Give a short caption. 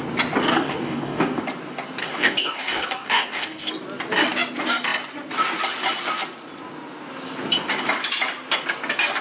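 Large rocks clattering and grinding against one another and against a steel bed as an excavator bucket scoops and drops them, in a dense run of irregular knocks, over the steady hum of the excavator's engine.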